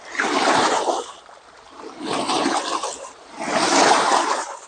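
Small wind-driven waves splashing against the dam's shore, in three surges about a second and a half apart, each swelling and falling away.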